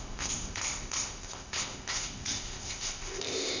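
A Lenormand card deck being shuffled in the hands: an irregular run of quick, light card clicks and slaps.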